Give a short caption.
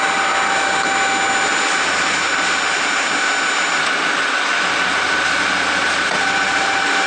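Toyota Hilux 2.8-litre turbo diesel idling steadily, heard from inside the cab while the automatic is shifted slowly through the gears to circulate freshly filled transmission fluid; the low hum changes a few times as gears engage. A few light clicks.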